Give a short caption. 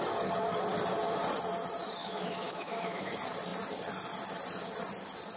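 TOS SN63B metal lathe taking a facing cut with a carbide insert across a hub face: a steady mechanical running noise.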